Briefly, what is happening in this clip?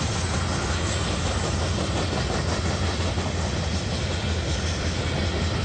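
Freight train rolling past: a steady, loud rumble of railcar wheels on the rails.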